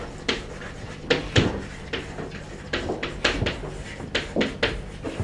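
Chalk writing on a blackboard: a quick, irregular series of sharp taps and short scratchy strokes as words are chalked up.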